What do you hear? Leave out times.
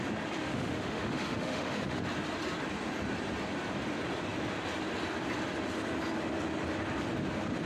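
Freight train tank cars rolling past, a steady rumble and clickety-clack of steel wheels over the rail joints.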